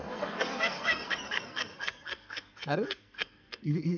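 A person laughing, a run of quick repeated laughs lasting about three seconds and trailing off shortly before the end.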